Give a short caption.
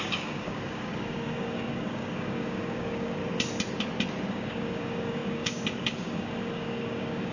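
Desktop jewelry laser welding machine humming steadily with its cooling running.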